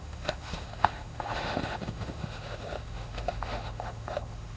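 Handling noises: a few sharp clicks in the first second, then a short scraping rustle, and small ticks after.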